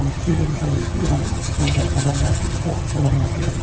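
Light scratching and rustling from a cat pawing at a string toy and rubbing it against its bowl: a run of quick scratchy sounds from about a second in, over faint voices and a steady low hum.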